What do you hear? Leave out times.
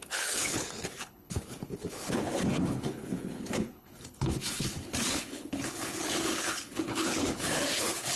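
Cardboard shipping case and shrink-wrapped boxes being handled: flaps scraping, cardboard rubbing and boxes knocking as they are slid out and set down.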